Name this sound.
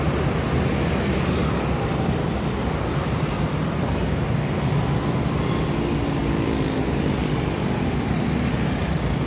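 level crossing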